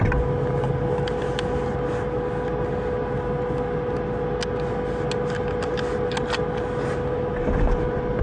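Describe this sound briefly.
Snowmobile engine idling with a steady hum.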